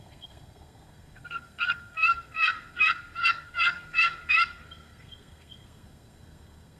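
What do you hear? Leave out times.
Wild turkey yelping.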